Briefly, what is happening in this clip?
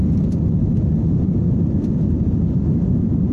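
Airliner jet engines at takeoff power, heard from inside the cabin during the takeoff roll.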